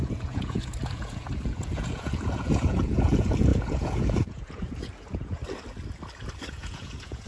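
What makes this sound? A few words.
wind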